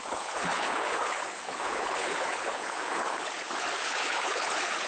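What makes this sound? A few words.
lake waves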